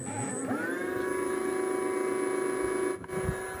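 Brushless outrunner motor driven by an ESC spinning up: a whine that rises in pitch about 0.5 s in, then holds steady and drops away about three seconds in.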